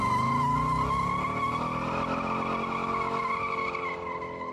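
Car doing a burnout: the engine held at high revs while the spinning rear tyres squeal in one steady high tone. The squeal and engine cut off suddenly near the end.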